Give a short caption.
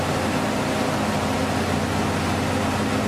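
Decanter centrifuge and its solids-discharge screw conveyor running: a loud, steady machine hum with a deep drone under a steady higher tone.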